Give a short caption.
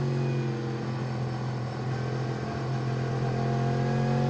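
Yamaha MT-10's crossplane inline-four engine with an Akrapovic exhaust, ridden at steady revs.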